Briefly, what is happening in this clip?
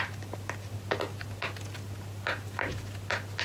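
Bubbles of a dinosaur-shaped silicone pop-it fidget toy pressed one after another, giving about a dozen sharp pops at uneven intervals, each with a brief falling pitch.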